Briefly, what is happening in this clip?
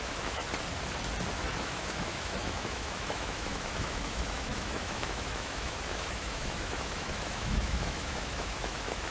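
Steady rain falling and pattering on a surface.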